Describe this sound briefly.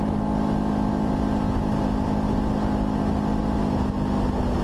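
2012 Polaris RZR 4 900 XP's parallel-twin engine running through a full race exhaust under way.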